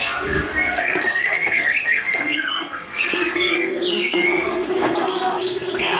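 Chorus of caged songbirds, white-rumped shamas (murai batu) among them, singing over each other in quick rising and falling whistles and chirps. A steady low hum joins about three and a half seconds in.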